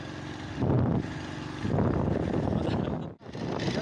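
A vehicle engine running while moving along a road, with wind buffeting the microphone; it grows louder about a second in and again from about two seconds, and cuts out briefly near the end.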